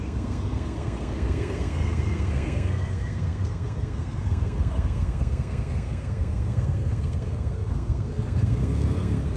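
Street traffic of small motorbikes and scooters running past, a steady low engine rumble.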